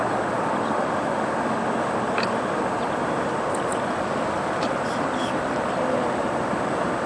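Steady outdoor background roar with no distinct pitch, with a single faint click about two and a half seconds in.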